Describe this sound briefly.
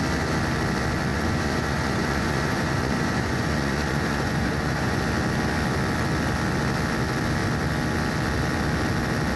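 Propeller aircraft engine running steadily in cruising flight, an even drone that holds the same pitch throughout.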